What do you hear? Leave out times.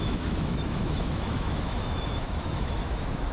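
Steady road and wind noise from a car driving at speed, a continuous low rumble of tyres and engine with no distinct events.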